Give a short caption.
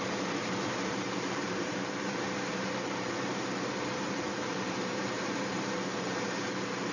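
Black-bean optical color sorter line running: a steady, loud mechanical din with constant hum tones under a dense hiss, as beans stream down its sheet-metal chutes.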